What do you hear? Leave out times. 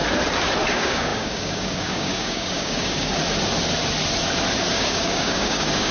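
Steady low rumble and hiss of a passenger boarding bridge at an airport, with a faint steady whine running through it.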